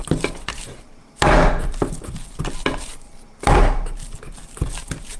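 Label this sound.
meat slapping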